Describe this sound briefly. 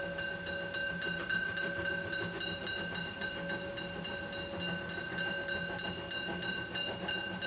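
Narrow-gauge steam locomotive working a train.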